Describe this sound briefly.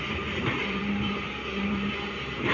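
Hyundai 245LR long-reach crawler excavator working: its diesel engine running steadily under load with the hydraulics driving the boom, and scattered knocks and clatter as the bucket digs into the wet pit.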